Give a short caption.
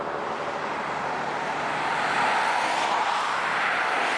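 Highway traffic passing at speed.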